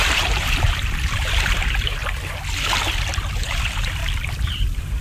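Small sea waves lapping and washing up a coarse sand and pebble beach, the hiss of the wash swelling and easing every second or so over a steady low rumble.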